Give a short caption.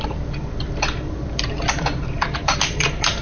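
Computer keyboard typing in short bursts of keystrokes.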